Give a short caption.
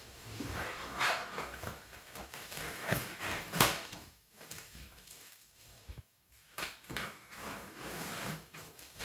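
Scissors cutting through a plastic mailing bag wrapped around a parcel.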